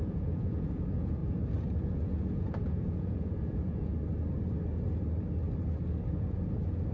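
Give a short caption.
Cabin noise of an Airbus A320-212 at takeoff power during takeoff and initial climb: a loud, steady rumble of the engines and airflow, deepest in the low range and unchanging.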